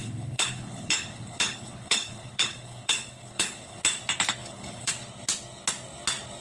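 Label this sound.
hammer on anvil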